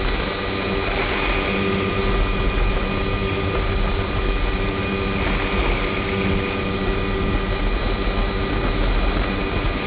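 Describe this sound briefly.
Tour helicopter in flight with its doors off: steady rotor and turbine engine noise with constant high whining tones over a low rumble.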